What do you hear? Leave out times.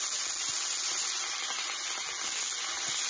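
Steak and black pudding sizzling steadily in a cast iron skillet, a constant high hiss of frying fat.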